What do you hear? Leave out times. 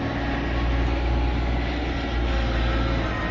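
Gusty wind buffeting the microphone in a snowstorm, over the steady drone of a vehicle engine running, its pitch wavering slightly.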